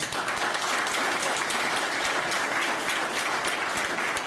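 Audience applauding: dense, steady clapping from a roomful of people that starts suddenly.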